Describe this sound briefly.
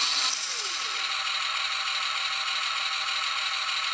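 4WD toy RC rock crawler's electric drive motor and gearboxes whining as the wheels spin freely in the air, the pitch shifting as the throttle changes.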